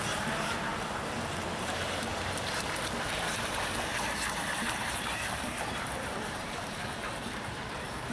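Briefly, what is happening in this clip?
Steady outdoor noise, a constant hiss with a heavy low rumble, with faint voices of people in the background.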